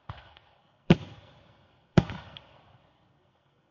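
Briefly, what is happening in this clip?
Aerial firework shells bursting overhead.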